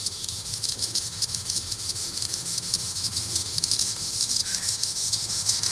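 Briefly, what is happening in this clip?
Green annual cicada (Neotibicen linnei) calling.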